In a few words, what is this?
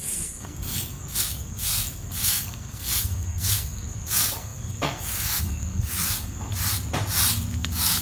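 broom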